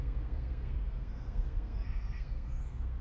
all the mornings of the ... - jun 5 2013 wednesday 07:13